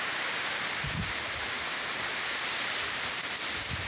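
Heavy rain pouring down onto flooded ground, a steady hiss, with a couple of low bumps about a second in and near the end.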